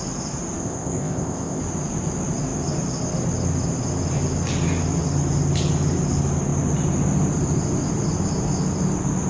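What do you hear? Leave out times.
Night insects trilling steadily in a high, fine-pulsed chorus, with a few scattered light knocks.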